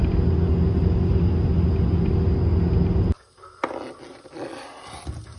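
Steady low engine and road rumble inside a moving city bus, heard from a seat in the cabin; it cuts off abruptly about three seconds in. After that come light kitchen knocks and clatter as diced ham is tipped from a plastic cutting board into a wok.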